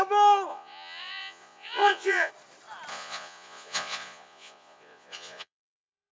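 A young child calling out in several drawn-out, high-pitched cries, followed by rustling and a few sharp knocks. The sound cuts off abruptly near the end.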